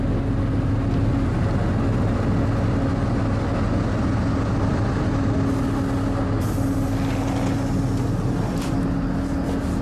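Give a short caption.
DR-series diesel multiple unit standing with its diesel engine idling.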